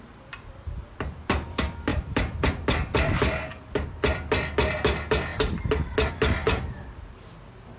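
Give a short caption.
Rubber mallet tapping on the aluminium clutch cover of a Yamaha 125ZR engine to loosen it from the crankcase.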